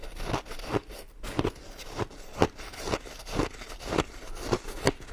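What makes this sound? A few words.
ice chewing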